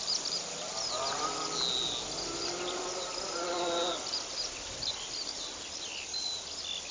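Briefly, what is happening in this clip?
Outdoor ambience of many small birds chirping over a steady high hiss.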